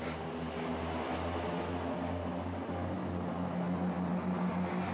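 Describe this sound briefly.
Engine of a small railcar drawing closer: a steady drone with a slight pulse that grows steadily louder.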